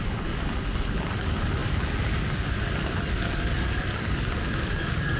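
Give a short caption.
Steady street traffic: tuk-tuks, motorbikes and cars running on a wet road, with wind rumbling on the microphone.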